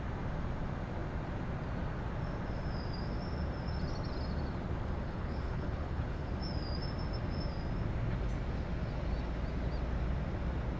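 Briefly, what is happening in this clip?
Steady low rumble of heavy machinery at a canal lock, with the electric towing locomotives at work alongside a ship.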